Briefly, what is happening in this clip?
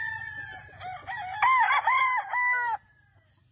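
Roosters crowing.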